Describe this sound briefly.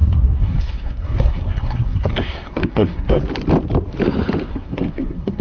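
Wind rumbling on the microphone, with splashing and a run of knocks and thumps as a small yellowfin tuna is hauled from the water onto a plastic kayak.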